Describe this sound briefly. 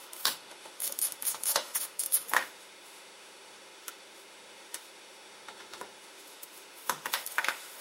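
Small steel parts of an old shotgun's action clicking and scraping as they are handled and separated on a wooden workbench.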